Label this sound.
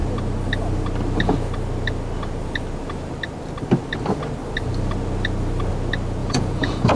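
car indicator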